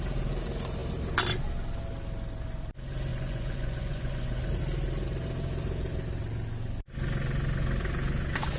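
Car engine idling steadily as its tyre creeps over small objects on asphalt, broken by two brief gaps. About one and a half seconds in, a sharp crack as a plastic-handled garden trowel is crushed under the tyre; a few sharp clicks follow near the end.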